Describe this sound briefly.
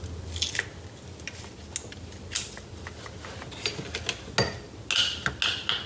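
Handheld metal garlic press being worked over a cup of sauce as a garlic clove is pressed and the pressed garlic is scraped off. A few faint clicks.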